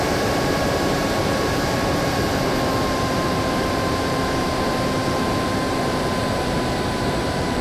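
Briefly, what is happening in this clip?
Electric motor and 5045 bullnose propeller of a Theory W FPV flying wing whining steadily in flight, heard from the onboard camera with wind rushing over the microphone.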